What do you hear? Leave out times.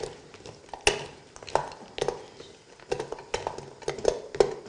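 A metal spoon stirring white chocolate pieces in a stainless steel bain-marie bowl, clinking and scraping against the bowl again and again.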